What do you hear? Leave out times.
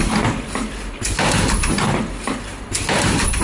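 Richpeace automatic surgical mask machine running.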